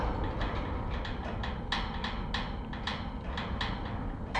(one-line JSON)
{"title": "Gėlių g., Ringaudai, Lithuania - Construction site wire fence", "date": "2021-04-15 19:00:00", "description": "Quadruple contact microphone recording of a construction site fence near a newly built IKI store. Mostly just wind rattling the wire fence. Recorded using ZOOM H5.", "latitude": "54.89", "longitude": "23.81", "altitude": "82", "timezone": "Europe/Vilnius"}